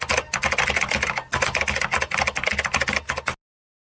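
Fast computer-keyboard typing clicks, a dense run of key presses with a short break about a third of the way through, stopping shortly before the end.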